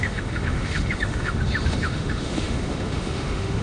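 Small birds chattering in a rapid run of short, high chirps, several a second, that stop a little past halfway, over a steady low rumble.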